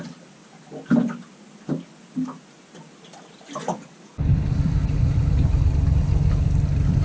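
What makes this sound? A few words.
boat hull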